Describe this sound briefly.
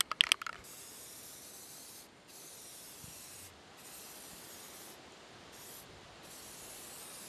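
Aerosol can of black spray paint.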